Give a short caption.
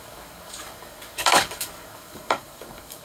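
A few separate sharp knocks and clicks from hands working at the van's window frame.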